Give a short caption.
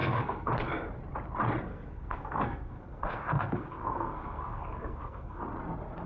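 Bare feet stepping on a stage floor.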